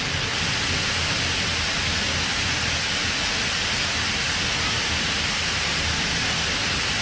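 Steady running noise inside a Sydney K-set double-deck electric train carriage in motion: a constant low rumble with an even hiss over it.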